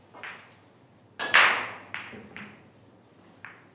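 Billiard balls clicking together at the table, a series of five sharp knocks with the loudest about one and a half seconds in, like balls being gathered and set for the next frame's rack.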